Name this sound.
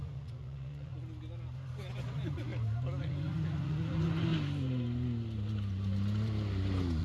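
car engine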